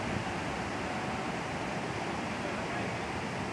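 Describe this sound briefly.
Water rushing over a low concrete weir: a steady, unbroken rush of falling water.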